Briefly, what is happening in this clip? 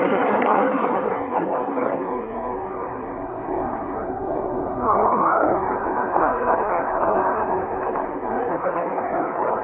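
Northrop F-5E Tiger II jets flying past, their twin afterburning J85 turbojets giving loud, rough, crackling jet noise.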